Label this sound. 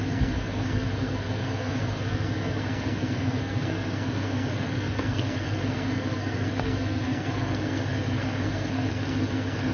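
kitchen appliance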